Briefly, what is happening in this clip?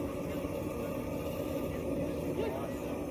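A loud, steady machine drone, like a running motor, holds through the whole stretch, with indistinct voices underneath.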